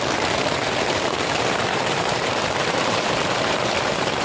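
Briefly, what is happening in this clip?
Steady rain falling on a plastic tarp: an even, dense hiss that does not let up.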